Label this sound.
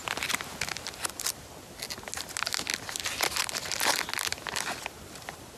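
packet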